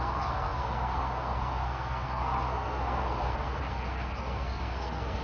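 Steam train working in the distance as it approaches, a steady rumble, with a small bird giving quick high chirps near the start and again near the end.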